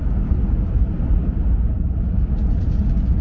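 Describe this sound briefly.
Steady low rumble inside the cabin of a moving Shinkansen bullet train.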